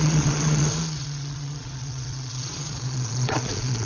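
Fidget spinner spinning fast after a blast of compressed air, giving a steady low whirring hum that drops slightly in pitch as it slows. A faint air hiss fades in the first second, and one sharp click comes near the end.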